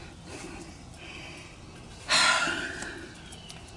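A man's loud, breathy exhale about two seconds in, a short huff that fades away over most of a second: an exasperated sigh.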